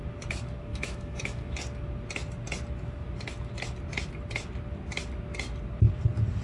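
Light, evenly spaced clicking, about two to three a second, over a faint steady hum. It stops shortly before a single loud knock of something set down on the table near the end.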